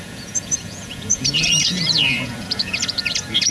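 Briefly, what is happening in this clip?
Small songbirds chirping and twittering in quick high runs, with two busier, louder bursts.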